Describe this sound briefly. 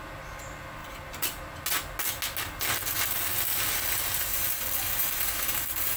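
Stick (arc) welding on a tricycle sidecar's steel frame with a small inverter welder. A few sharp crackles come as the electrode is struck and the arc catches.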